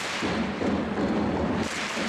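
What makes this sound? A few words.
crowd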